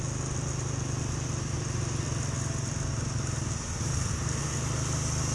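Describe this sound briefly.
Steady engine noise while riding uphill at speed, with a Scania 380 double-decker coach's diesel running just ahead, plus wind and road noise.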